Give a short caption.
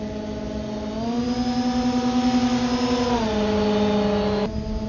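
Motors and propellers of a radio-controlled three-motor skirtless model hovercraft humming, the pitch stepping up and down several times as the throttle changes.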